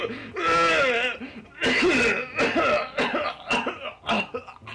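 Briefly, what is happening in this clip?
A man coughing and clearing his throat loudly in a long run of throaty fits.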